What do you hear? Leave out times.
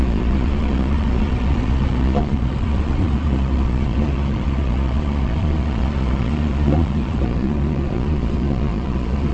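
Scania K230UB city bus heard from inside the passenger cabin while driving: its rear-mounted nine-litre five-cylinder diesel running under way, over steady road and tyre noise.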